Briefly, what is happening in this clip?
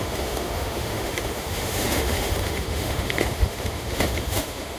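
Clear plastic bag crinkling in short rustles as it is handled, over a steady wash of wind noise.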